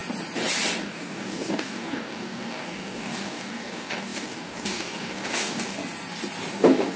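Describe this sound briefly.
Hands packing a gift box: bubble wrap and packaging rustling and crinkling in short irregular bursts, with a few light knocks as the box is handled, over a steady background hiss.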